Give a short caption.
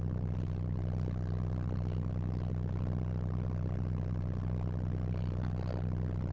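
City bus engine running under way, heard from inside the cabin as a steady low drone with road noise.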